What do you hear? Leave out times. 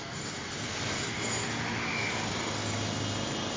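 Steady traffic noise from a busy road.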